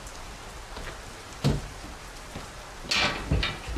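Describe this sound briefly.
Someone climbing in through a window.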